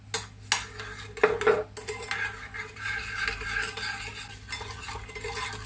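Metal spoon against a ceramic bowl: a few sharp clinks about half a second to one and a half seconds in, then steady scraping as a thick ketchup sauce is stirred round the bowl.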